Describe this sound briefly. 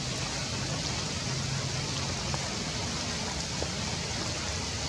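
Steady rain falling on forest foliage over a low steady rumble, with scattered sharp clicks of single drops striking close by.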